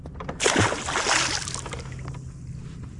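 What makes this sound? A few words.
fish splash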